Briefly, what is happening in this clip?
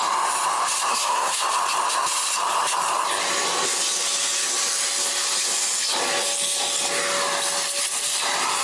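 Vacuum cleaner running with a steady whine and hiss as its hose nozzle sucks old coffee grounds out of a grinder's open burr chamber, with occasional clicks as bits of debris or the nozzle knock against the metal.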